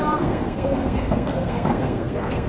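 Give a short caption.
Irregular light knocks and shuffling of children's feet on the stage risers, under a low murmur of young voices.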